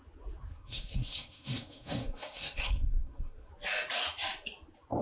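A Seagull chef's knife slicing through raw pork tenderloin on a cutting board: a few drawn, rasping cutting strokes, with soft knocks of the blade meeting the board.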